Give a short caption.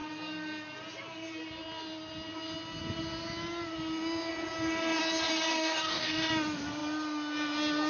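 Fast radio-controlled model boat's internal-combustion engine running flat out, a steady high-pitched buzz.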